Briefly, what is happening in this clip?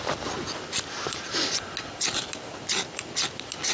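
Ferrocerium rod struck again and again with a steel striker: quick, sharp rasping scrapes at an irregular pace, a few drawn out a little longer. The strokes throw sparks onto a tinder bundle of wood shavings to light a fire.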